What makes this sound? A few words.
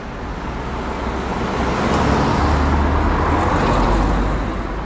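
noise swell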